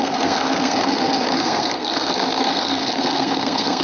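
Powered acetabular reamer on a robotic arm running steadily as it reams bone out of the hip socket, the motor sound dipping briefly about halfway through.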